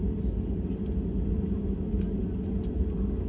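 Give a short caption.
Steady cabin rumble of an Airbus A320-family airliner taxiing, its jet engines at taxi power, with a steady low hum.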